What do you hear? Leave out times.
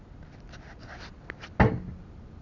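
Handling noise as the camera is moved and repositioned.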